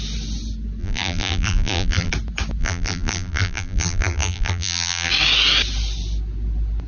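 Rapid run of small hard plastic clicks, about five a second, as the parts of a snap-fit plastic Transformers figure kit are handled and clicked together. A brief rustle follows about five seconds in, then a few more clicks near the end.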